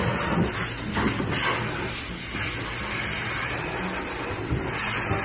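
Pet grooming dryer blowing a steady rush of air through a dog's wet coat.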